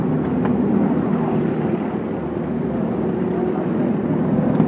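Several small winged Ninja kart engines running together on track, a steady engine drone, with spectators talking over it.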